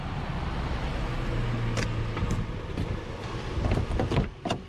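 Nissan Xterra SUV driving up: engine running and tyres rolling on asphalt in a steady rumble. About four seconds in come a few sharp clicks and knocks as the door handle is pulled and the latch opens.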